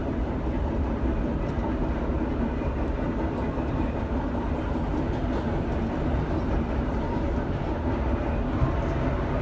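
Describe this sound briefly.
Vintage IRT subway train running through a tunnel, heard from inside the car: steady, loud wheel and rail noise with scattered clicks.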